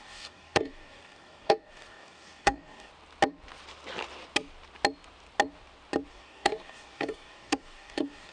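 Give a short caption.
Axe blade striking a log again and again as bark is hacked and peeled off.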